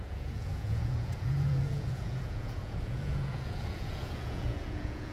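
Road traffic: a car going by, a low rumble that swells about a second or two in.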